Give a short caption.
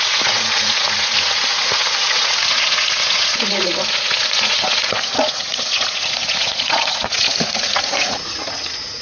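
Marinated rohu fish pieces sizzling and frying in hot mustard oil in a kadai.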